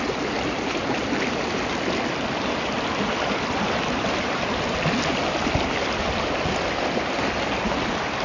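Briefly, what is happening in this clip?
Shallow creek rushing steadily over a gravel and rock bed, with a few brief faint knocks.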